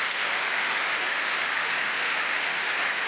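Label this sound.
applause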